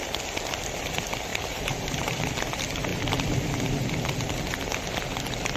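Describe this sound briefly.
Heavy rain falling in a dense, steady patter of drops.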